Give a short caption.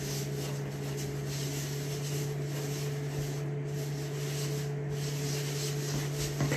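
Microwave oven running with a steady hum while it melts chocolate and butter.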